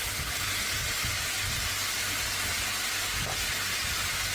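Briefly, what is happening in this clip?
Chopped red onion and mince frying in a pan, with a steady sizzle.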